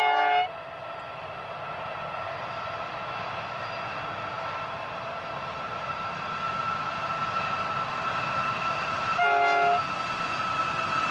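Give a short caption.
Diesel freight train passing.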